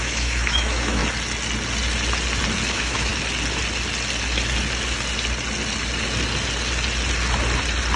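Flour-dredged chicken wings shallow-frying in hot oil in a skillet: a steady sizzle with small pops here and there.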